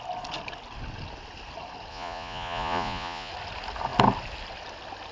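Shallow creek water trickling over stones as someone walks along the stony creek bed, with one sharp knock about four seconds in.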